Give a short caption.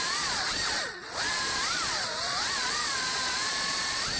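FPV quadcopter's brushless motors and propellers whining, the pitch swinging up and down as it flies.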